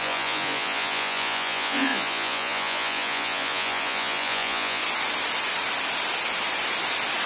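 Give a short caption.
Heavy rain falling steadily onto puddled, waterlogged ground, an unbroken hiss.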